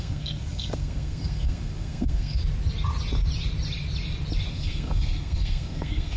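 Small birds chirping busily over a low rumble, with a few sharp crunches from plains zebras cropping grass close by.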